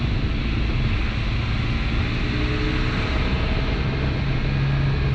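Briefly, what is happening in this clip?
Toyota Tacoma pickup driving over a rough dirt track: a steady engine drone mixed with rumbling tyre and gravel noise.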